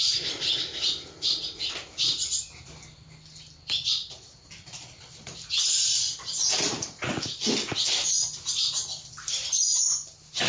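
Small birds chirping in quick, repeated high notes, with a lull a few seconds in before they pick up again. A few soft knocks and rustles come in the second half, over a faint steady low hum.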